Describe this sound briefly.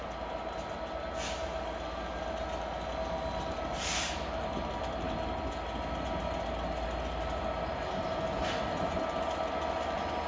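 Class 67 diesel locomotive's two-stroke V12 engine running as it draws slowly closer, a steady rumble with a sustained whine that grows gradually louder.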